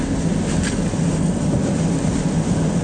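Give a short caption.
Steady driving noise heard inside a car on a wet expressway in heavy rain: tyres hissing on the wet road over a low, even engine and road drone, with rain hitting the windshield.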